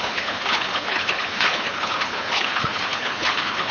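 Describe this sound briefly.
Power looms running together in a weaving shed: a dense, steady clatter of many machines at once.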